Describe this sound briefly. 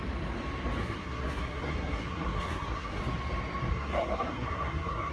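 Bombardier MR-90 electric multiple unit humming beside the platform: a steady low rumble with a thin, constant whine.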